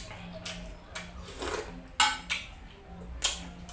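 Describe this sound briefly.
Close-up eating sounds: chewing and mouth noises, broken by several sharp clinks of a metal spoon against the dishes.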